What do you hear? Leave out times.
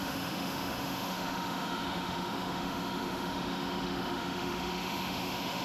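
Vertical lathe running with a steady motor and gearbox hum as its tool cuts a groove into a large steel ring.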